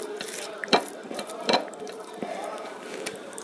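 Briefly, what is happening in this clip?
Fingers mixing rice with dahi potol (pointed gourd in yogurt gravy) on a plate by hand.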